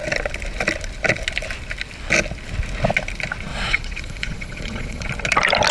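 Muffled underwater ambience with scattered faint clicks, then a loud splashing rush near the end as the diver surfaces and the camera breaks through the water.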